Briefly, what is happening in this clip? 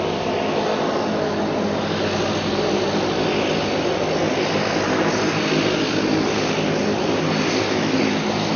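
Airplane engine running steadily with an even engine hum under a broad roar.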